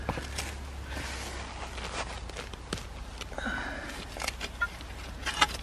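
A metal-bladed digging spade pushed into dry turf and soil and levered out, giving irregular crunches and scrapes of the blade in the earth.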